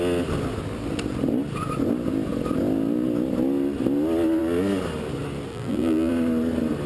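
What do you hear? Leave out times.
Dirt bike engine recorded on board, revving hard and easing off again and again as the bike is ridden through the gears, its pitch sweeping up with each burst of throttle.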